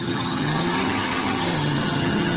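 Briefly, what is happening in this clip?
Portable fire pump's engine running.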